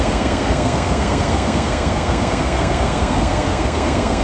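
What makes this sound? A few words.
weir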